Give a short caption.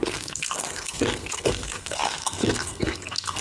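Close-miked eating sounds: chewing and biting into a roasted chicken leg, with wet smacking and crunching.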